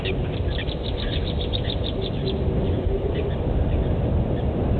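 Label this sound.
bird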